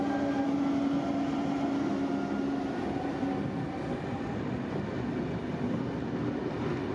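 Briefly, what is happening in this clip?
Trenitalia Rock double-deck electric multiple unit accelerating along a station platform.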